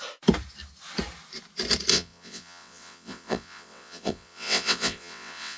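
A series of irregular knocks and thumps, about ten of them, some with a heavy low thud.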